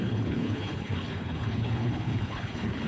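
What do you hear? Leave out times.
Heavy traffic on a rain-soaked city street: engines of passing jeepneys, tricycles and motorcycles rumbling over a steady hiss of rain and wet road.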